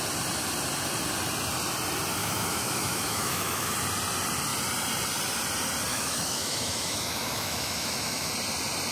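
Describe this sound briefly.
Compressed air rushing out of the open end of a fibre-optic duct in a steady loud hiss, as fibre cable is being blown through it toward the handhole.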